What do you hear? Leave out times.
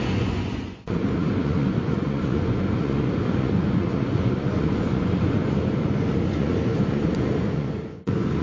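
Airbus A320-232 cabin in flight: a steady deep rush of airflow and IAE V2500 engine noise.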